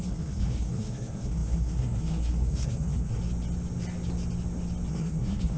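Black Sharpie felt-tip marker scratching and squeaking on paper in short strokes as a sentence is written by hand, under a steady low hum that is the loudest sound.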